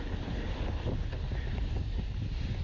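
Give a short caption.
Wind buffeting the microphone of a mountain biker's point-of-view camera while riding, a steady low rumble, mixed with the bike's tyres rolling over a wet dirt road.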